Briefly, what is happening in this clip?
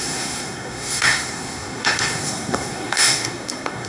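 Plastic water bottle crackling and clicking in the hands as salt is poured from it into a balloon.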